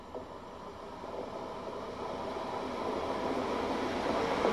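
ÖBB Cityjet (Siemens Desiro ML) electric multiple unit approaching along the track, its running noise growing steadily louder as it nears.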